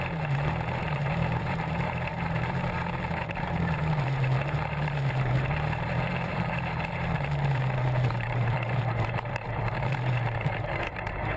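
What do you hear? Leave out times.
ATV engine running under way, heard close from the machine itself, its pitch rising and falling over and over as the throttle is worked, over a steady hiss.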